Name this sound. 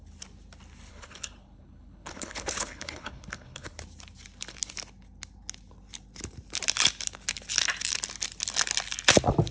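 booster pack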